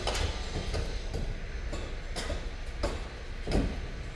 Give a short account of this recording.
constructions on nearby roof, hammering of an old facade